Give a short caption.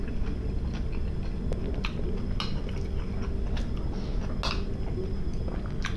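Close-miked chewing of a mouthful of food, with irregular wet mouth clicks and smacks.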